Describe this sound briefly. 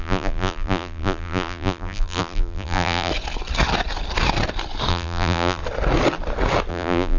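Teeth biting into and chewing a block of frozen ice coated in passion fruit pulp, close to the microphone. Dense, crackling crunches come thick and fast throughout.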